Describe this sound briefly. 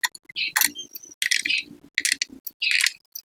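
Wood-handled chisels being pressed one by one into the clips of a tool rail on a wooden door panel.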